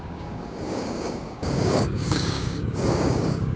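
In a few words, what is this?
motorcycle engine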